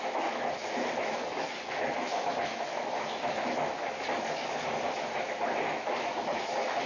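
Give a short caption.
Hailstorm: hailstones drumming against a window, a dense, steady clatter of countless small impacts.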